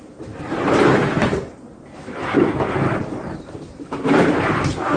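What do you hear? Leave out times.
Paddles scraping and sloshing through thick, hot sugarcane syrup in a wooden trough.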